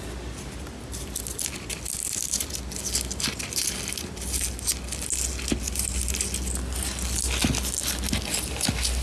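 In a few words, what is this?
slime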